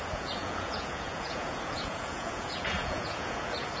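Birds chirping in short, high notes several times a second over a steady outdoor hiss.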